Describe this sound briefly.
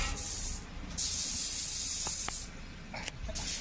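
Garden hose spraying water, rinsing down a jet ski on its trailer; the hiss of the spray cuts out briefly a few times.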